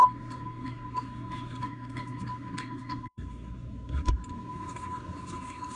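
A loud, steady, single-pitch censor bleep over a swear word cuts off about a third of half a second in. After it, a quiet low hum carries on with faint clicks and a dull thump about three and a half seconds in.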